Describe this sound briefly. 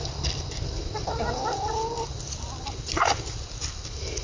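A flock of chickens clucking softly.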